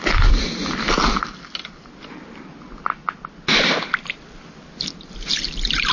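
A few scuffing steps on the gravel shore, then a few small drips; from about five seconds in, water pours and trickles off a wire-mesh crayfish trap as it is hauled up out of the shallow lake by its rope.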